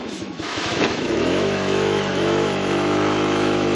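Scooter engine pulling away and picking up speed. From about one and a half seconds in, its note holds nearly steady as it accelerates.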